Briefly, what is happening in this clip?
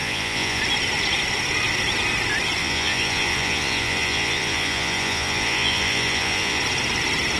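Steady natural outdoor ambience: a continuous high-pitched hum with scattered faint chirps over low background noise.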